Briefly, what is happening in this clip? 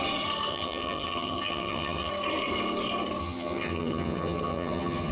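Sliced onions sizzling in hot ghee: a steady frying hiss that softens slowly as the onions settle into the fat.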